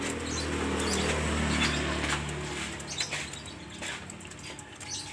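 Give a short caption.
Junglefowl pecking and scratching among rubble, a scatter of small clicks and taps.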